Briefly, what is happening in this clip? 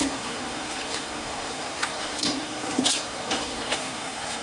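Small card stickers handled on a wooden tabletop: scattered light taps and scrapes as they are picked up, set down and slid into place.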